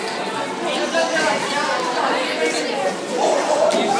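Indistinct background chatter of several voices talking at once, with no clear words, and a sharp click near the end.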